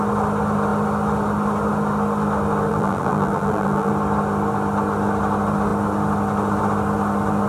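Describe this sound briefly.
250-horsepower BRP Rotax jet-boat engine running steadily at speed, with water rushing along the hull.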